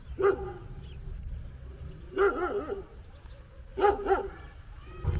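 A dog barking several times, singly and in quick pairs, with pauses of a second or more between the groups.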